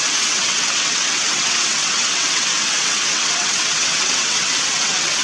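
Heavy rain pouring steadily in a forest, an even hiss.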